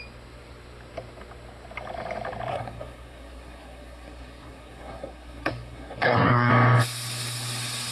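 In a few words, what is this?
lathe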